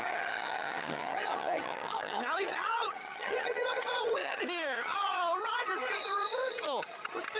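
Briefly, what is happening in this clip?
Many voices shouting over one another, spectators and coaches yelling at once.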